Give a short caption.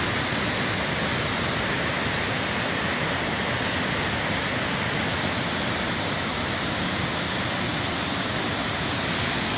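Waterfall in flood: a torrent of white water pouring over boulders, a steady rush of water noise that never lets up.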